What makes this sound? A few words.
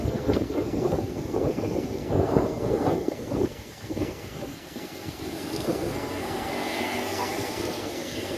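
wind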